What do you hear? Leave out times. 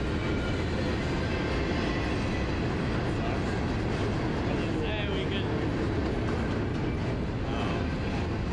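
Freight cars of a mixed train rolling past: a steady rumble of steel wheels on rail.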